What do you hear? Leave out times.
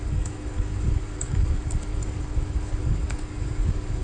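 A few faint, scattered clicks from a computer mouse and keyboard as a search query is pasted and entered, over a low steady hum.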